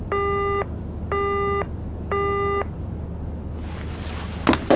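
Telephone busy tone as heard in Japan: three even beeps, each about half a second long and a second apart, the signal that the line has gone dead after the other end hung up. Near the end a brief rustle and then two sharp clicks, the loudest sounds here.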